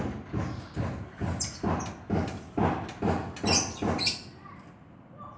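Oriental magpie-robin hopping quickly back and forth between the perches of its cage, making a rapid run of thumps about three a second that stops about four seconds in.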